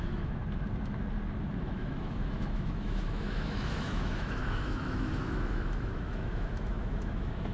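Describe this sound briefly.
Street traffic noise.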